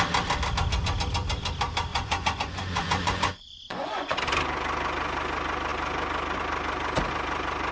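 A small motor running with a rhythmic chugging of about seven or eight pulses a second. After a brief drop about three and a half seconds in, it gives way to a steadier running whir.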